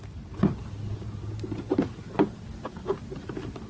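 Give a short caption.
Hands working a tight-fitting cardboard lid off a board game box: a scattered handful of light knocks and rubs of cardboard.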